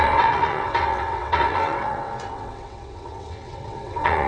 Chorillo Miraflores Valley, wind 35km/h, (ZOOM F1, stereo contact mice on fence)
The Miraflores Valley was one of the most important lithic sources of raw materials (tuff and silicified tuff) for the production of stone tools at the Isla Grande de Tierra del Fuego region. Recent archaeological research showed that the materials were transported up to 320 km away and also off shore. These rocks were recorded in archeological contexts of several small islands in the Strait ofMagellan and on the coasts of continental Patagonia, suggesting some level of interaction between terrestrial and maritime
hunter-gatherers dating back 4000-3000 years.
Región de Magallanes y de la Antártica Chilena, Chile